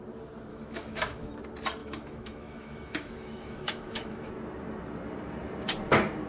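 Scattered sharp knocks and clicks, about nine of them at uneven spacing, the loudest about five and a half seconds in, over a steady low hum.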